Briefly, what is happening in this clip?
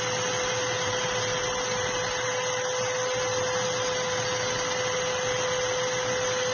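Hitachi electric drill running at a steady speed, spinning a drill-mounted grinding stone while a lawn mower blade is held against it to sharpen the edge. It gives a steady whine over an even grinding hiss.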